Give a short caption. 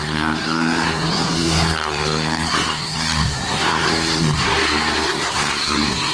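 Align T-Rex 600E electric RC helicopter spooling up.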